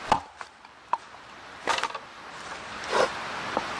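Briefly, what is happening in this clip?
Small hatchet splitting kindling from a short piece of wood on a log chopping block: about twenty sharp chopping knocks at an uneven pace, some in quick pairs, over a steady hiss.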